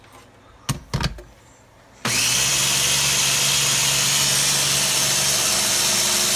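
Two sharp clacks about half a second in, then a small electric food processor's motor starts with a sudden jump in loudness and runs steadily, blending runny egg and coconut-flour batter.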